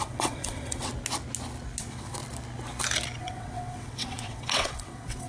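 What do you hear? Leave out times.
Scattered light clicks and taps of long acrylic nail tips against a plastic jar of gold glitter as it is handled.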